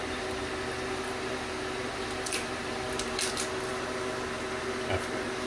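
A steady mechanical hum, like a fan or appliance running, with a few short sharp clicks a little before the middle and a low knock near the end.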